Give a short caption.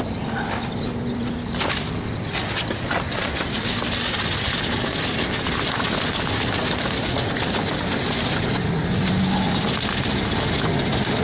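Fatwood ring being hand-sanded, rubbed back and forth in a folded sheet of sandpaper between the fingers.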